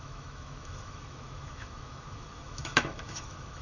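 A sharp click about three seconds in, with a few lighter ticks around it: a teal plastic Cricut craft tool being set down on the tabletop. A faint steady hum runs underneath.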